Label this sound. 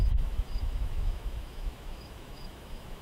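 cricket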